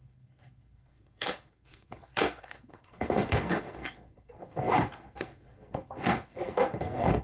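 Irregular rustling, crinkling and knocking from handling a hard plastic torque-wrench case and plastic packaging while a torque wrench is taken out. The sounds start about a second in and come as several short bursts and scrapes.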